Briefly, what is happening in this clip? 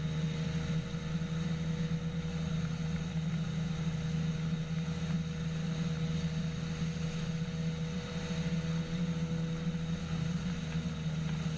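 Engine and pusher propeller of a flying boat, a flexwing microlight trike with an inflatable boat hull, running steadily in flight over a steady hiss.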